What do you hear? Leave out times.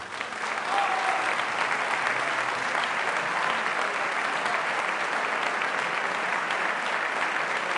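Audience applauding, a dense, steady clapping.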